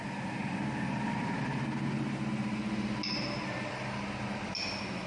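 Laboratory glassware clinking: two short glass-on-glass clinks, about two and a half seconds in and again near the end, over a steady low hum.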